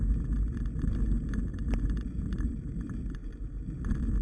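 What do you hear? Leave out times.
Mountain bike riding along a forest singletrack, heard through the rider's onboard camera: a steady low rumble of wind buffeting the microphone and the bike jolting over the trail.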